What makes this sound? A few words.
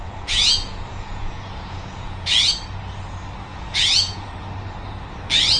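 scrub jay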